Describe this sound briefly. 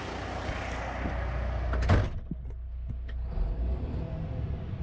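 A 2013 International ProStar semi tractor's diesel engine idling steadily at about 600 rpm.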